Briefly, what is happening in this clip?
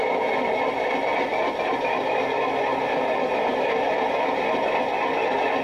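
Bachmann Class 37 model locomotive's Coastal DCC sound decoder playing a Class 37 diesel engine idling, heard through a small EM1 speaker; a steady, even running sound with little deep bass.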